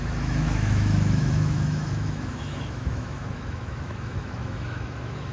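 Low, steady motor-vehicle engine rumble, swelling louder about half a second in and easing back after a second or so.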